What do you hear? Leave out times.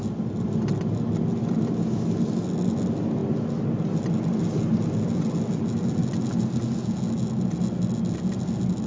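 Steady cabin noise inside a Honda Civic 1.8 i-VTEC on the move: a low, even hum from the four-cylinder engine and tyres on the road, with faint light ticks and rattles over it.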